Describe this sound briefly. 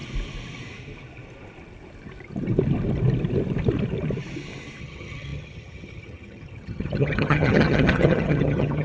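Scuba regulator heard underwater.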